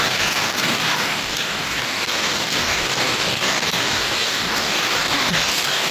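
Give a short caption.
Heavy rain falling steadily on leaves, with scattered sharp taps of drops landing close by.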